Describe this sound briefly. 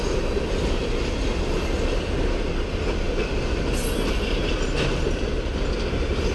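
Freight train rolling across a railroad bridge: a loud, steady rumble of the wagons with a few brief clanks.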